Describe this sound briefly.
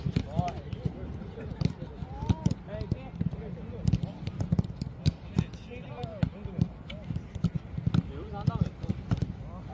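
Footballs being kicked and passed by several players on grass, a dense run of irregular, overlapping thuds.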